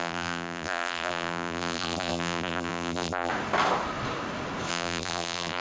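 Irregular sliding and rustling strokes of paper sheets being handled, with a Brother inkjet printer working alongside and feeding out a printed page.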